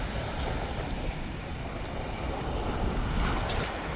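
Water rushing and splashing around a camera riding down a water slide, with wind buffeting the microphone; the splashing grows louder about three and a half seconds in as the rider shoots out into the splash pool.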